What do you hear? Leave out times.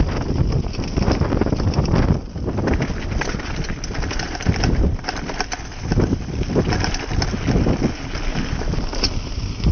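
Wind buffeting the camera microphone over the rumble and rattle of a full-suspension mountain bike's tyres rolling fast over a rough, stony dirt track, with frequent small knocks from the bumps.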